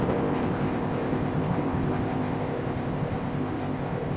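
Four Yamaha outboard motors running at high speed, a steady engine drone over the rush of water and wind.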